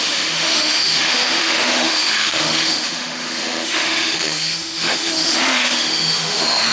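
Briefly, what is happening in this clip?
Electric 550-size RC helicopter flying aerobatics: steady rotor and motor drone with a thin high whine, and blade noise swelling into whooshes several times as it manoeuvres.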